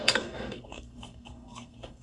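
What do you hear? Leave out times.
Close-miked chewing and biting as a man eats pork with his fingers: wet mouth sounds with irregular short clicks and smacks.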